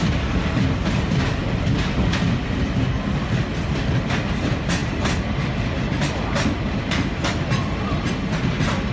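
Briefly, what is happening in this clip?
Freight train passing through a station.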